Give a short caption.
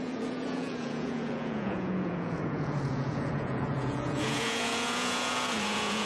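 Porsche 919 Hybrid's turbocharged V4 engine heard from the cockpit.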